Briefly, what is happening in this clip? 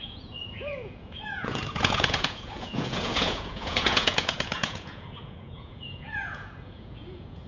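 Doves' wings clattering as several birds take off from a seed feeder.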